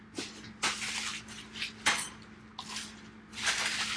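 Hands opening a cardboard trading-card box and handling the cards inside: a series of short rustling scrapes as the lid slides off and the card stack is lifted out.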